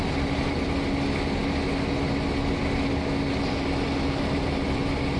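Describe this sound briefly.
Scania N94UD double-decker bus heard from inside the lower deck, its nine-litre five-cylinder diesel running as the bus drives.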